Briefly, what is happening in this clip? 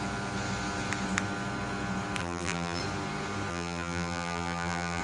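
Small DC electric motors of a home-built remote-controlled lawn-mower robot running with a steady hum, a lower drone switching on and off as it drives. A few sharp clicks come through at scattered moments.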